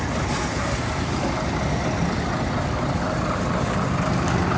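Heavy vehicle engine running steadily as a tipper truck moves slowly close by over dirt, with no clear change in pitch.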